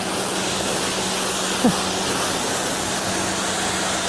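AVA Evolution P80 electric pressure washer firing a narrow, full-power jet of water onto a car's bonnet: a loud, steady hiss of spray with a steady low hum beneath it.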